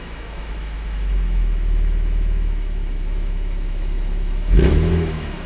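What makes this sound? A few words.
car engine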